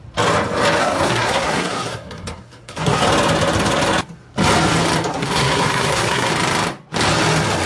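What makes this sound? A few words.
reciprocating saw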